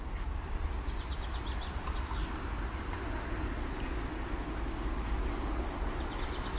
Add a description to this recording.
08:23 Brno, Lužánky, (remote microphone: AOM5024/ IQAudio/ RasPi2)